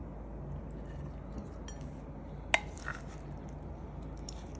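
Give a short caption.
A serving spoon scooping salad from a glass bowl onto a plate.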